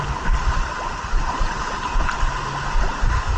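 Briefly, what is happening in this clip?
Wind buffeting the microphone and choppy water slapping against a boat's hull, with a faint steady hum underneath.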